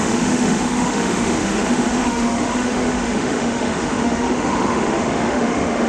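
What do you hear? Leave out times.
Madrid Metro train pulling out of an underground station: a steady rumble of wheels and motors with a faint steady whine.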